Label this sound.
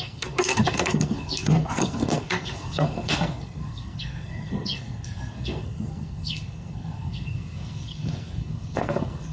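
cable handling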